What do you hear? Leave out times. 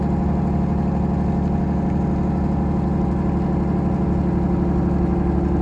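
Boat engine running steadily at a constant low pitch, close and loud.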